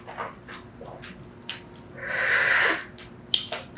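Close-miked chewing of a mouthful of granadilla pulp, its hard seeds crunching in short sharp clicks. Just past halfway comes a loud breathy rush of air from the mouth lasting under a second, then a few more sharp clicks.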